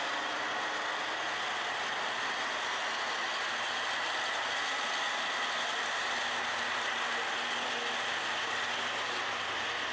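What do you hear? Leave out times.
Two-car KiHa 40 diesel railcar set pulling out and running past under power, a steady mechanical rumble and rattle of engines and running gear.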